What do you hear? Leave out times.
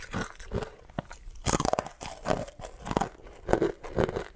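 Green-coloured frozen sweet ice being bitten and chewed close to a microphone.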